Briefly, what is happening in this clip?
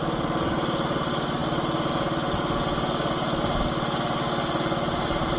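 Small gasoline engine of a Norwood LumberMate portable bandsaw mill running steadily.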